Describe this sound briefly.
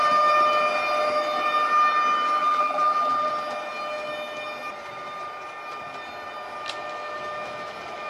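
Model railway sound decoder playing the electric whine of an ÖBB Taurus locomotive: a steady, pitched drone that holds one note with its overtones.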